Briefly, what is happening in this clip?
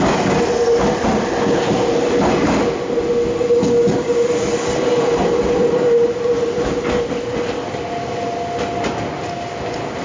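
Six-car Meitetsu 3500 series and 3100 series electric train pulling out and accelerating past the platform. Its wheels click over the rail joints under a steady whine, and the sound fades as the last car draws away.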